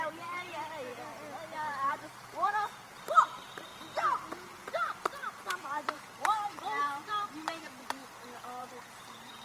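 A girl's voice singing a wordless tune over a steadily flowing river, with a few sharp splashes in the second half.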